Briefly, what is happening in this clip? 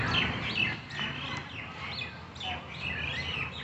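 Several birds chirping.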